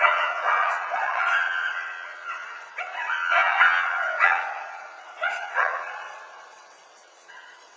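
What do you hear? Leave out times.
A pack of coyotes yipping, barking and howling in bouts of overlapping calls, with brief lulls.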